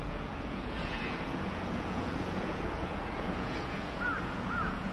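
Steady rushing outdoor wind noise on the microphone. Near the end a bird gives short arched calls, three of them about half a second apart.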